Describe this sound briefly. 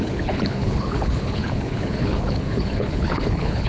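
A kayak paddle dipping and pulling through seawater, with splashes and drips, over a steady low rumble of wind on the microphone.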